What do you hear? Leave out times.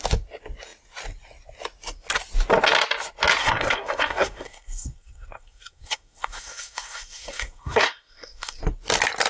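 A tarot deck being shuffled by hand: uneven bursts of card edges rustling and slapping together.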